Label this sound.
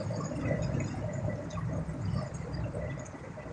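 water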